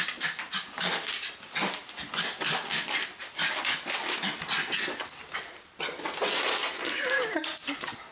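A West Highland white terrier and a person scuffling about during a chase on carpet, making quick, irregular rustling and scrabbling noises.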